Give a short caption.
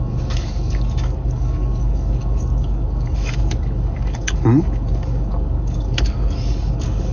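Close-up chewing of honey-topped cornbread: soft wet smacks and small mouth clicks over a steady low hum in a car cabin.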